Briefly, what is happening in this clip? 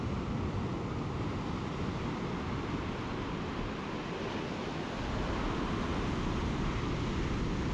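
Black Sea storm waves breaking and washing against a seawall in a steady loud rush of surf, with wind buffeting the microphone.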